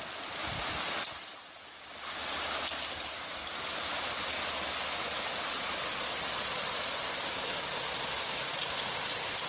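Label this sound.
stream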